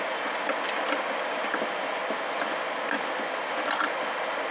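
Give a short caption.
Irregular light clicks and taps of hands handling a car speaker, screws and the plastic roof lining while the speaker is fitted into a loader cab's ceiling, over a faint steady hiss.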